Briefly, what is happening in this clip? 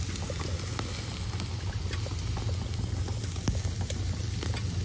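Tri-tip roast sizzling on the hot grate of a charcoal kettle grill, with scattered sharp pops and two louder cracks, over a steady low rumble.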